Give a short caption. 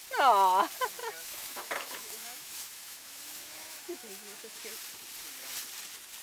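Cattle feeding on dry hay close by: a steady crackle and rustle of stalks as they pull at it and chew.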